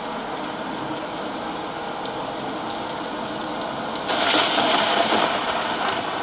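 Detrola record player playing a clear vinyl record through its built-in speakers: a steady hiss of the stylus in the groove, louder and fuller about four and a half seconds in.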